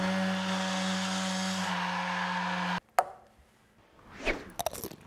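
Immersion hand blender motor running at a steady pitch while pureeing cooked zucchini and carrots into soup, then switched off abruptly about two and a half seconds in.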